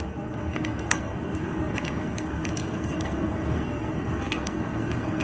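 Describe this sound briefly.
Hard plastic clicks and snaps of a Transformers Studio Series Blitzwing action figure being handled, its parts and weapon pegged and clicked into place.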